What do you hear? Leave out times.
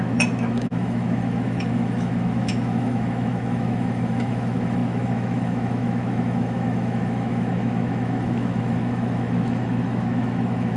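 Steady low hum of a kitchen motor running.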